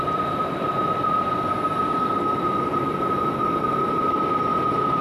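Train climbing a grade toward the siding, its locomotives a steady rumble under a steady high-pitched tone.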